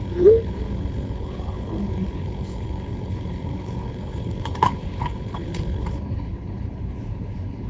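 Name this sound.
chatter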